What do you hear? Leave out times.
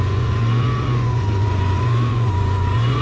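Taiga Varyag 550 snowmobile's two-stroke engine running while riding, its pitch rising and falling with the throttle.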